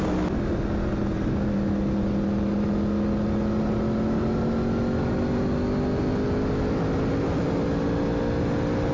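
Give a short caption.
Sport motorcycle engine under way at a steady cruise.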